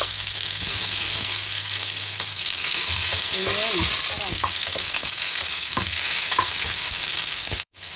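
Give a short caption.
Sliced onions sizzling in hot cooking oil in a stainless steel pot, the sizzle starting sharply as they go in, while a wooden spatula stirs them with small knocks against the pot.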